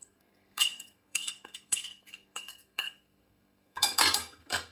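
A ceramic dish clinking about six times against the rim of a glass mixing bowl as chopped coriander and parsley are knocked off it, each clink ringing briefly. About four seconds in comes a louder, noisier clatter.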